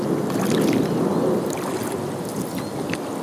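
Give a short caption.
Kayak being paddled: water swishing and splashing around the paddle and hull in uneven swells, with scattered small drips and ticks.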